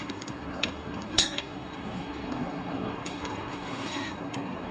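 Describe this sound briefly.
Scattered metallic clicks and clanks from the parts of a motorcycle trailer being handled and taken apart, over a steady low background hum.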